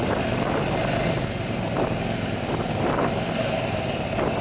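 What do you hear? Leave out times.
Off-road motorcycle engine running under changing throttle, its pitch rising and falling.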